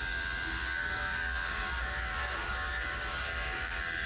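Electric dog-grooming clippers fitted with a #5 blade, running with a steady buzz as they clip a Scottish Terrier's coat down the side of the neck.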